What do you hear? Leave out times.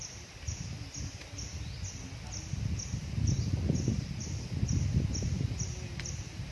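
Outdoor ambience.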